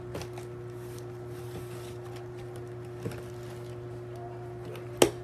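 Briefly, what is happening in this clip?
Scissors snipping through a cardboard shipping box and its packing tape, with the box rustled by hand: scattered sharp clicks, three louder than the rest, over a steady low hum.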